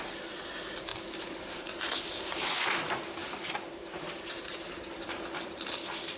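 Sheets of paper being handled and leafed through, with small rustles and clicks and one louder paper rustle about three seconds in, over a steady low room hum.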